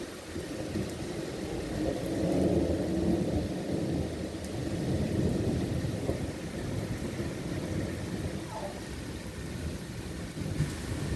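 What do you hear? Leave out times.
Long rolling thunder over steady rain.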